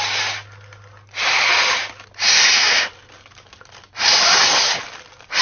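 Puffs of breath blown into the mouth-hole of a Japanese paper balloon (kamifusen), inflating it: five loud blows of about half a second each, with short gaps between.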